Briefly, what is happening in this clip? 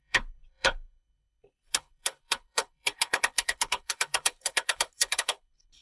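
Small magnetic balls snapping together, in sharp clicks and fast runs of clicking as rows of balls are joined and pressed into a flat sheet, with a few brief rattling clatters.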